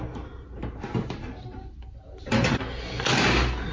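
Wire cutters working through the bars of a metal wire wreath frame: faint clicks and scrapes, a clatter of the metal frame about two and a half seconds in, then a sharp snap a little over three seconds in as a bar is cut through.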